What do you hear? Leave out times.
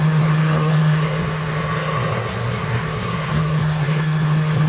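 Steady low hum with hiss from an old tape recording, no speech.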